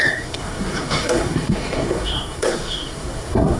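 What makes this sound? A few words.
fence charger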